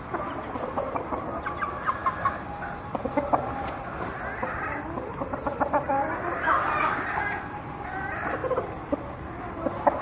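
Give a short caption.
Chickens clucking, a run of short clucks and calls scattered irregularly throughout.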